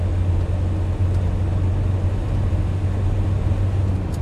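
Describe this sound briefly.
Car driving at motorway speed, heard from inside: a steady low drone of engine and tyre-on-asphalt noise.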